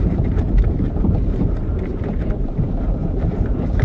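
Motorcycle riding along a road: steady engine and road rumble with wind buffeting the microphone, and scattered short clicks and knocks.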